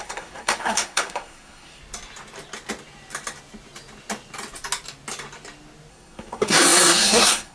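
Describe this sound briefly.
Ryobi cordless impact driver backing out screws in about six short bursts.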